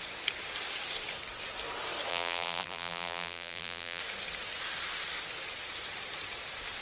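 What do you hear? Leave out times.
Garden hose spray wand on its shower setting, a steady spray of water falling onto coarse bonsai substrate in a pot: a freshly repotted tree being watered until the water runs clear.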